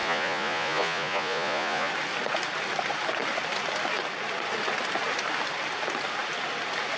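Steady rain falling on forest foliage, with sharp, louder single drips landing every second or so.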